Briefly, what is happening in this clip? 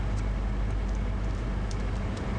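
Steady low droning hum of shop ambience, with a few faint ticks.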